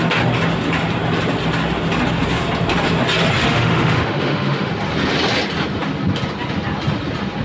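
Large office photocopier running a copy job, a steady mechanical hum with the clatter of paper feeding through. A single sharp click about half a second in.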